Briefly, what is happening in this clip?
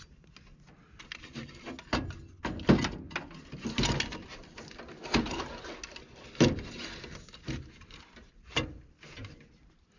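Hands handling a small electrical box and its wiring at a furnace cabinet: irregular knocks, taps and rubbing, with a few sharper knocks standing out.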